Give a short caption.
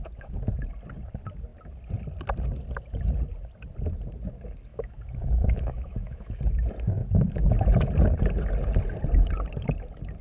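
Sea water sloshing and churning around a capsized kayak, heard muffled through a partly submerged camera housing.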